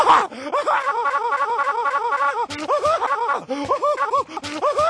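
Patrick Star laughing in short, high giggles, very rapid and evenly repeated for a couple of seconds, then in more spaced-out bursts. A brief loud noisy burst comes right at the start.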